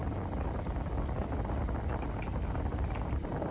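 Steady low rumble and hiss of road and engine noise inside a moving car's cabin.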